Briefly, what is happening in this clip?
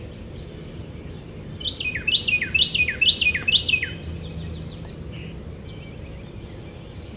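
Carolina wren singing.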